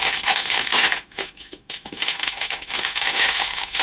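A shiny foil toy packet crinkling and rustling as it is pulled open by hand, with one sharp snap about a second in, a short lull, then more crinkling.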